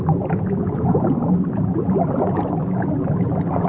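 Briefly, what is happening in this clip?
Continuous underwater water ambience: a steady low rush with constant small bubbling and gurgling, without pause or change.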